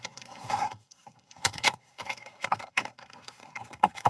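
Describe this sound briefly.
Black plastic housing of a small LED moving head light being handled and fitted back together on a bench.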